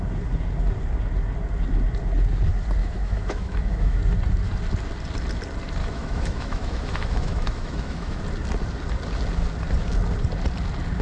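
Wind buffeting a GoPro action camera's microphone while cycling, over the crunch of bicycle tyres on a gravel path, with scattered small clicks and rattles from the bike.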